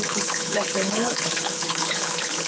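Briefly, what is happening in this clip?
Steady rush of running water with a faint steady hum: a pump set on high feeding cooling water through a hose into a copper alembic's condenser.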